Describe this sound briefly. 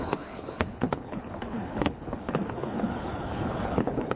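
Aerial fireworks shells of a fireworks salute bursting, many sharp bangs at irregular intervals over a continuous rumble, with people's voices in the background.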